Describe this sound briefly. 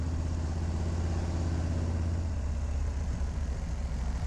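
Harley-Davidson Low Rider S V-twin engine running while the motorcycle is ridden, its note rising and falling several times as the revs change.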